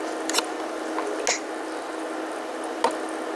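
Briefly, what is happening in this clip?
Scattered single clicks of a computer keyboard and mouse, about seven taps spread out with gaps between them.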